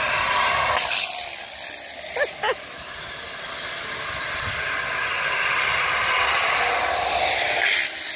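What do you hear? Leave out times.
Zip-line trolley pulleys hissing along a steel cable, the whir building as riders come closer.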